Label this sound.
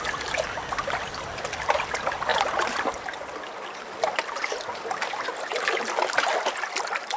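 water lapping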